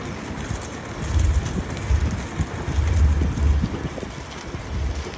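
Wind buffeting the microphone in uneven low rumbling gusts, over a steady outdoor hiss.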